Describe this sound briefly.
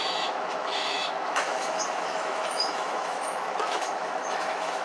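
Cabin sound of a Mercedes-Benz Citaro (O530) city bus.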